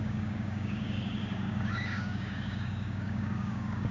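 Steady low hum of an idling engine, with faint distant voices.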